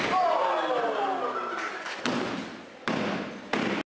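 Wrestlers hitting the ring canvas: a heavy thud right at the start and another sharp one near the end, in a large hall. Between them a long drawn-out vocal 'ooh' falls steadily in pitch.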